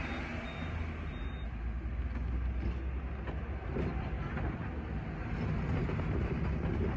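Hong Kong double-decker tram running along its street track, heard on board: a steady rumble of wheels on the rails and running gear, with a couple of sharp clacks about four seconds in and near the end.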